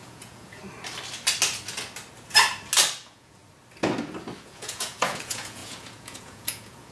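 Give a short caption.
Irregular clinks, knocks and scrapes as a run-flat tire is worked by hand on a tire changer, with tools and wooden wedges against the alloy rim.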